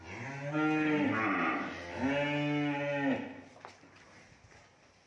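Young cattle mooing: two moos back to back, together lasting about three seconds.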